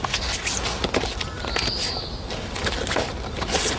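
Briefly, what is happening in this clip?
A stack of photo prints being flipped through by hand: a run of sharp paper snaps and rustles.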